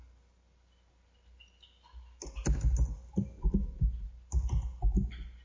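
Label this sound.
keyboard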